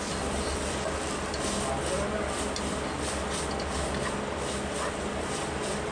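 A spatula scraping and stirring grated coconut as it fries in a pan, in many quick irregular strokes, over the steady hum of an induction cooktop.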